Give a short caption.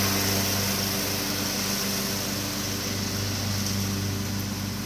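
Riding lawn mower's engine running steadily while towing a small load.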